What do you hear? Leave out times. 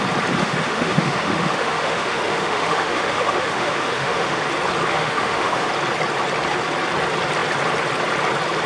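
Steady rushing of running water, like irrigation water flowing through rice-terrace channels.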